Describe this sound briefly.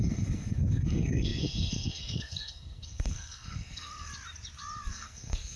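Birds calling outdoors: short harsh calls repeated in clusters, with a few lower sliding calls.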